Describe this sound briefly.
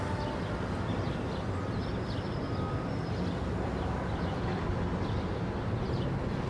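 Steady outdoor rumble of engines and traffic, with a low hum and a few faint bird chirps over it.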